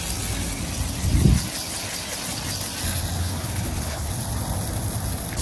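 WD-40 aerosol can spraying through its straw in a long, steady hiss, over a low rumble, with a brief thump about one and a half seconds in.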